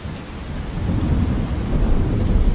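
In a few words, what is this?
thunderstorm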